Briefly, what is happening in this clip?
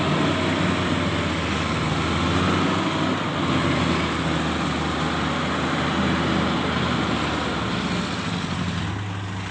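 Off-road 4x4's engine held at high revs as it climbs a steep muddy rut, straining under load.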